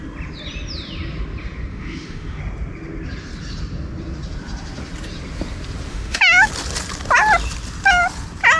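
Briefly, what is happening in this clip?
A calico cat meowing. A couple of faint calls come first.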